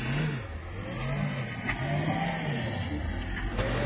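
2013 Range Rover's engine running as the SUV crawls over sandy rock ledges off-road, its revs rising and falling in repeated swells about once a second.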